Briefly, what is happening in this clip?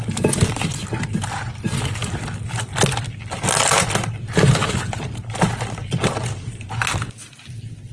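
Lettuce leaves, cucumber and red onion tossed with tongs in a glass bowl.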